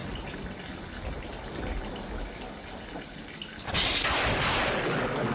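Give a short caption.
Rain pouring off roof tiles in a steady splashing stream.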